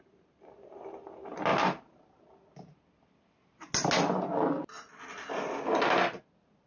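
Painted bar magnets sliding across a wooden board and clacking together as they snap into a row. A scraping slide builds to a sharp clack about one and a half seconds in, a double click comes about three and a half seconds in, and a longer slide ends in another loud clack near the end.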